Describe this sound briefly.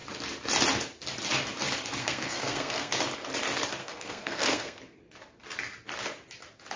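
Packaging and jewellery being handled during unboxing.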